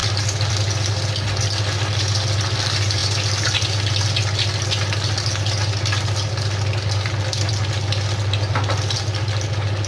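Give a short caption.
Breaded milk fingers deep-frying in a pan of hot oil: a steady sizzle with small crackles and pops, over a steady low hum.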